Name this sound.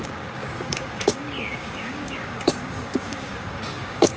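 knock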